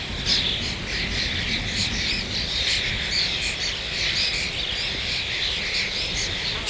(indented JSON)
{
  "title": "Griūtys, Lithuania, a meadow soundscape",
  "date": "2021-06-03 18:15:00",
  "description": "birds feasting on freshly cut meadow grass, cars passing by on gravel road",
  "latitude": "55.46",
  "longitude": "25.64",
  "altitude": "130",
  "timezone": "Europe/Vilnius"
}